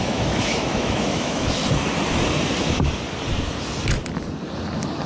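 Small ocean waves breaking and washing up a sandy beach, a steady hiss of surf. A single brief thump about two and a half seconds in.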